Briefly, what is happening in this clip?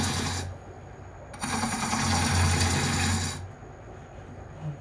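Steel turning tool being sharpened by hand.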